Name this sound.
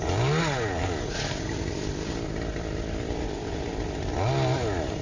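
chainsaw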